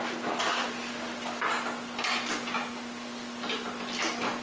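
A handful of sharp clicks and knocks as a garage door opener's power cord is plugged in and the unit is handled overhead, over a faint steady hum.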